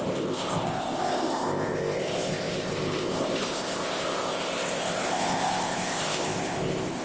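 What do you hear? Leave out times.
A field of World of Outlaws 410 sprint cars, methanol-burning V8s, racing around the dirt track.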